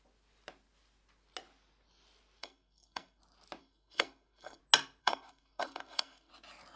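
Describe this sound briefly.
A knife cutting into a burnt, overcooked lasagna in a metal baking tin: sharp clicks and scrapes of the blade against the hard top and the tin.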